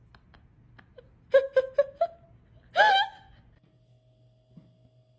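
Siberian husky vocalizing: four quick yips in a row about one and a half seconds in, then one wavering, howl-like whine about three seconds in.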